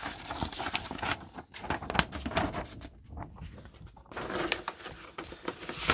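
Large folded paper poster being unfolded and handled: crisp rustling and crinkling of paper in two spells, with a short lull about halfway.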